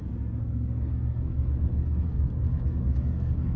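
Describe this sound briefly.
Rolls-Royce Silver Spirit's V8 engine and road noise heard from inside the cabin while driving.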